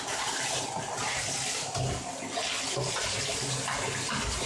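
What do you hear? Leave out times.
Water running steadily from a bathtub spout into the tub.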